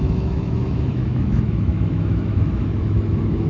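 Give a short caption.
Ford 6.7 Power Stroke V8 diesel idling steadily.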